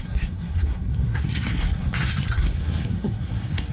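Low, steady rumble of wind on a camera mounted on a kayak, with faint, scattered ticks and rustles from fishing tackle being handled as a fish is brought in.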